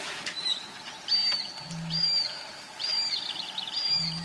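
Marsh harrier calling: a thin, high whistled note given about once a second, each one held level and then dropping away at the end.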